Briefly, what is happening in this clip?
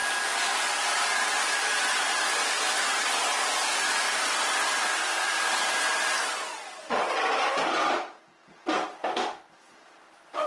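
Upright vacuum cleaner running steadily on a tile floor, with a faint high whine over its rushing noise.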